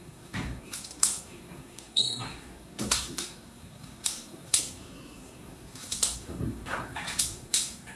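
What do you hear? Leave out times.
Plastic Pyraminx puzzle being twisted by hand.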